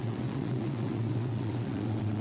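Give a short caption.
A field of dirt-track street stock race cars running together: a steady, loud engine drone.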